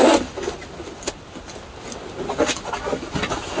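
Metal Talon zipper of a USMC M-51 field jacket being pulled open in one quick zip at the start, followed by faint rustling of the jacket fabric.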